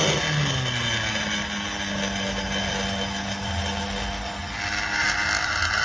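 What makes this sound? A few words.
rotary grinder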